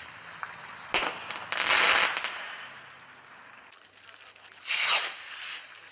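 Consumer fireworks from a selection box going off: a single sharp bang about a second in, then a loud hissing rush lasting about half a second. A second, shorter hiss comes near the end.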